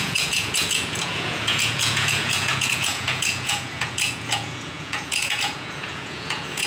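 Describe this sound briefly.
Steady hum of passing traffic.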